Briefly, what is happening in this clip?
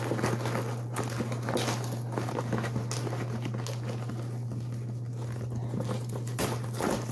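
Plastic mailing bag and plastic wrapping crinkling and rustling as they are handled and opened, with irregular crackles and one sharp knock late on, over a steady low hum.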